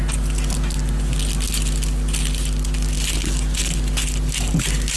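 Plastic cling film crinkling and crackling as it is handled and pulled from the roll, with a couple of light taps near the end.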